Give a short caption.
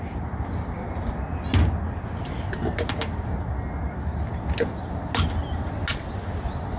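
A few sharp knocks and taps of bottles and jars being handled at a table.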